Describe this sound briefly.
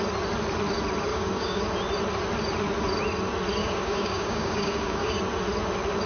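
Steady insect buzzing, like bees, with a quick, even series of high chirps over it and scattered fainter high calls.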